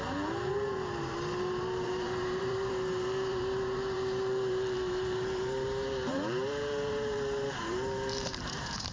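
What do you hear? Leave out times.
1997 Polaris XC 600's two-stroke triple engine running hard at high revs.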